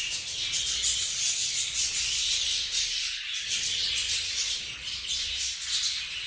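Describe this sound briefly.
A flock of budgerigars chattering continuously, many short, high chirps and squawks overlapping.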